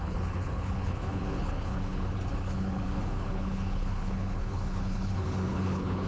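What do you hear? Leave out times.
Cessna Caravan floatplane's single turboprop engine and propeller at takeoff power, heard from inside the cockpit: a loud steady drone with a thin high whine slowly rising in pitch.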